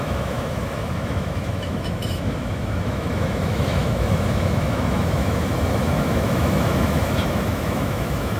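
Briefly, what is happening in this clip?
Heavy surf from a hurricane swell breaking and washing up a sand beach.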